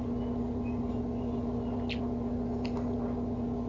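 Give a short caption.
A steady electric hum with a low drone runs throughout as the loudest sound. Over it come scattered short, sharp clicks of close-miked chewing and of fingers picking at food.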